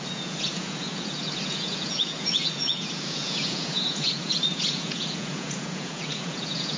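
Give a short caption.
Small birds chirping and trilling over a steady outdoor background noise.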